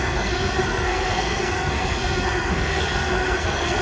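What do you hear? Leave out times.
Coal train's hopper wagons rolling past close by at steady speed: a continuous rumble of steel wheels on the rails, with steady whining tones over it.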